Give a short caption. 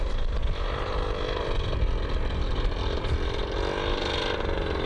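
Engine of a paramotor with a small ducted fan, running in flight, its pitch repeatedly rising and falling. It is higher-pitched than a conventional paramotor because the fan turns at higher revolutions.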